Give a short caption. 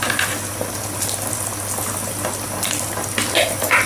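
Pot of spiced rabbit soup coming back to the boil.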